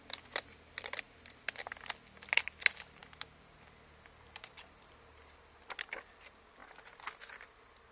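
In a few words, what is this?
plastic sheet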